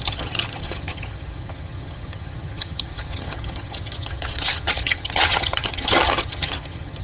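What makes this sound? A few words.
card pack wrapper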